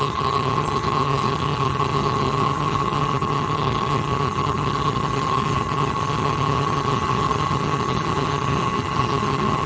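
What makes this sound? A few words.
bird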